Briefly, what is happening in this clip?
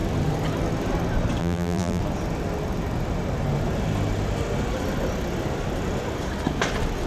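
Steady outdoor city background noise, like road traffic with distant voices.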